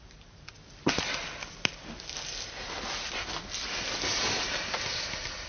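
Running meltwater from a frozen waterfall: a few faint drips, then about a second in a sharp knock and a steady hissing splash of water that stops abruptly near the end.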